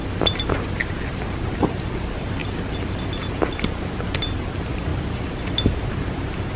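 A cat eating dry kibble from a small ceramic dish: faint, irregular clicks and clinks of the kibble and teeth against the dish, several scattered across a few seconds.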